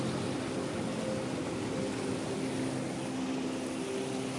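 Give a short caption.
Waterfall stream rushing and splashing over rocks: a steady, loud rush of white water.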